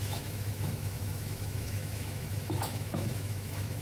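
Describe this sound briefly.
Wooden spatula stirring diced tomatoes and minced beef in a frying pan, the food sizzling softly, with a few sharp knocks of the spatula against the pan.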